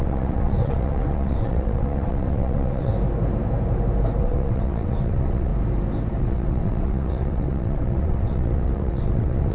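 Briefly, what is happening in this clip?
Cab noise of a Sydney Trains Millennium electric train running along the track.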